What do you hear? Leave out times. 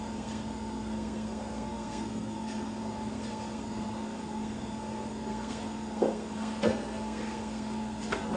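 Steady electrical hum.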